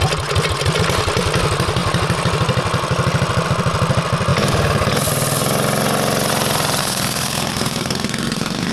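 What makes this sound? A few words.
mini bike engine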